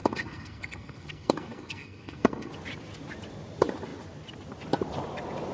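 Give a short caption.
Tennis rally on a hard court: sharp pocks of racket strings striking the ball.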